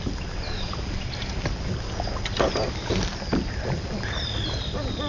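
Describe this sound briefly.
Open-air ambience aboard a bass boat on a lake: a steady low rumble, faint high chirps, and a few light clicks.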